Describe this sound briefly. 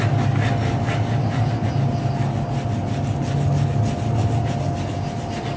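Pencil rubbing and scratching across drawing paper as lines and shading are laid down, over a steady background hum.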